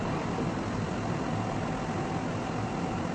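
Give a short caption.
Steady background noise: an even hum and hiss with a faint steady tone, unchanging throughout.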